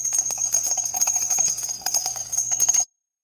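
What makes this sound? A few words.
bell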